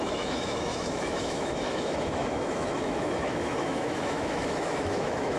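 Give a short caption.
Running noise of a railway coach hauled by the BR Standard Class 4MT 4-6-0 steam locomotive No. 75029: a steady rumble of wheels on the track.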